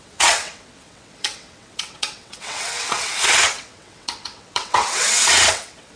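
Cordless drill/driver running screws into an air pump's housing. It starts with short stop-start pulses, then two runs of about a second each, with brief blips between them.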